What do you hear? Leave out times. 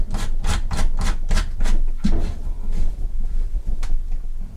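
Metal hose coupling being spun by hand onto a brass threaded fitting on a water-filter housing.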